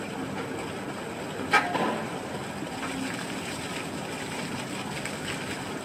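Water from a small solar-powered fountain pump splashing steadily back into a shallow plastic tub. One sharp click stands out about one and a half seconds in.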